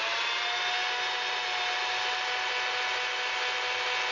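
DeWalt cordless electric chainsaw running at full speed with the chain spinning, a steady high whine held level throughout.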